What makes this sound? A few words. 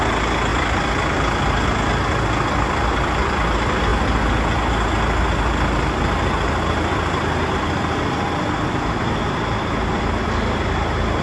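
truck engine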